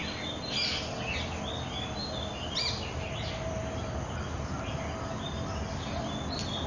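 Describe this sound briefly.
Many birds chirping in short, scattered calls over a steady, high-pitched insect drone.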